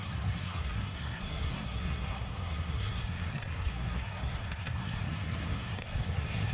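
Tank wagons of a freight oil train rolling by: a steady low rumble, with a few short sharp clicks from the wheels from about halfway through.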